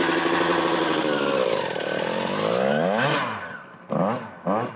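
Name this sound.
dirt bike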